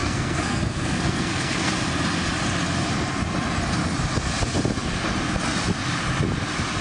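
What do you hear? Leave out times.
Fendt 942 tractor's engine working under load while pulling a Massey Ferguson 2290 large square baler, with the baler's pickup and plunger running.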